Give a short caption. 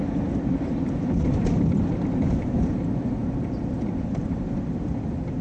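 Steady low road and engine rumble heard from inside a moving car's cabin.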